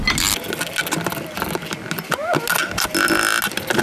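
A metal hand tool scraping and clicking against a powder-coated VW T25 Syncro brake caliper in a string of sharp knocks, with a short squeak about two and a half seconds in and a longer scrape near the end.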